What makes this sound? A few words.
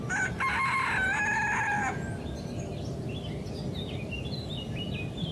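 rooster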